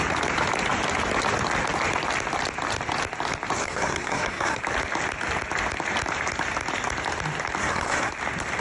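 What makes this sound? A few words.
audience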